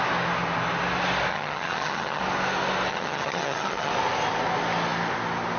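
Steady low hum of a distant engine over an even background hiss.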